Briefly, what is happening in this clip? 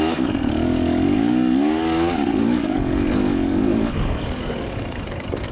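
KTM 250 dirt bike engine running under load, its pitch climbing and dropping again and again as the rider accelerates, shifts and backs off along the course.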